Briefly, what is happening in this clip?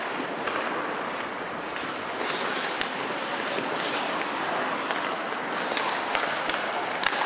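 Ice hockey play: skate blades scraping the ice and short sharp clacks of sticks and puck, over a steady noise of the rink.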